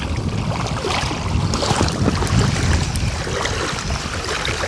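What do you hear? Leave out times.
Wind buffeting the microphone in an uneven low rumble, with small waves lapping at the shore.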